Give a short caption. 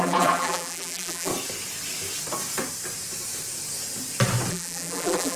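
Food sizzling in a pan, a steady hiss, with scattered knocks and clinks of utensils and cookware.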